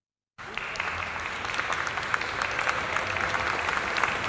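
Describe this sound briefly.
Audience applauding.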